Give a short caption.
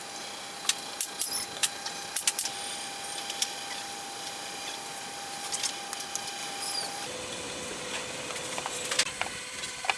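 Woodworking shop sounds in quick cuts: clicks and knocks of wooden strips being handled and a bar clamp being tightened.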